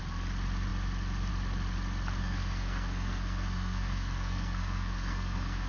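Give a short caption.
An engine running steadily with a low drone.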